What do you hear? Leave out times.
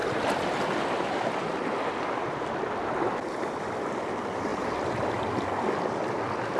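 Sea surf washing against a rocky shoreline: a steady rushing of water.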